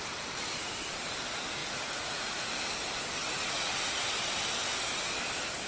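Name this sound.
hair dryer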